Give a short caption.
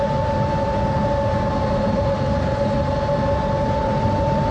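Fishing trawler's deck winches running steadily as the trawl is shot, a constant high two-note whine over a dense rumble and wash.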